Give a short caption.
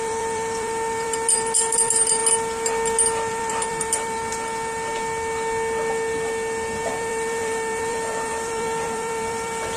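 Steady, even hum at one pitch, like a motor or electrical hum.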